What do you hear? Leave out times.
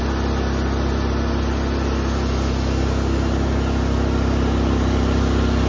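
Wood-Mizer LX150 portable band sawmill running steadily, its engine driving the band blade as the saw head moves along the log.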